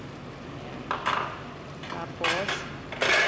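Chopped onions, tomatoes and carrots frying in oil in a stainless steel pot, a steady sizzle, as a handful of fresh coriander leaves goes in. Three louder bursts of sizzling and clatter come about half a second in, past halfway and near the end; the last is the loudest.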